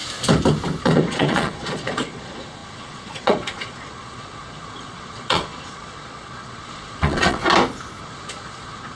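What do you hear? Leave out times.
Irregular knocks and clunks of metal hardware being worked on by hand at the paddle-wheel bearing mount of a pedal boat. About a dozen sharp strikes come in small clusters.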